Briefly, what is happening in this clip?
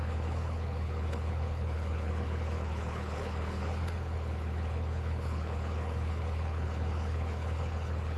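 2002 Dodge Ram pickup's engine idling steadily, heard from inside the cab near the pedals, with a strong low hum that does not change.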